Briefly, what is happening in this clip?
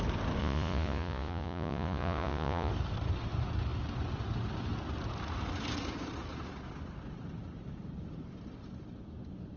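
Soft-touch brushes of a Mark VII ChoiceWash XT automatic car wash scrubbing the car under spraying water, heard from inside the cabin as a loud, steady wash.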